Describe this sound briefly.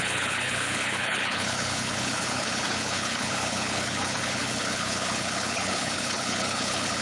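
Engine of a homemade backhoe digger running steadily while the arm lifts a heavy log.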